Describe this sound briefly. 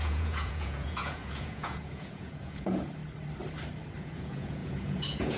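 Packaging being handled: cardboard boxes and plastic wrap rustling and knocking.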